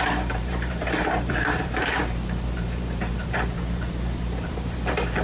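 Folded paper instruction manual being unfolded and handled: a handful of short paper rustles and crinkles, with a faint low steady hum underneath.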